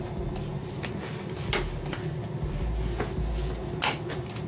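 Hands pulling and adjusting a silicone swim cap on the head: soft rubbing with a few short clicks, the two sharpest about one and a half and three and a half seconds in, over a low steady room hum.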